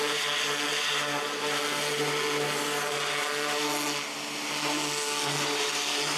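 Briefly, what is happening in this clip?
Pressure washer's 14 HP Kohler gasoline engine running steadily under load, with the high-pressure water jet hissing as it blasts mud off steel excavator tracks.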